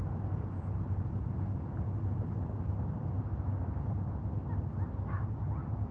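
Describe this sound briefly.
Steady low outdoor rumble with no single clear source.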